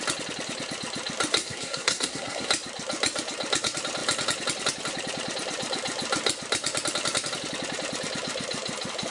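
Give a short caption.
Nigata NGT5 diesel generator engine running steadily with no exhaust fitted.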